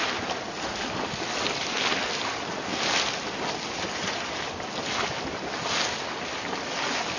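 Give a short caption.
Geothermal hot pool boiling and steam vents hissing: a steady rushing, splashing noise that rises and falls in repeated surges.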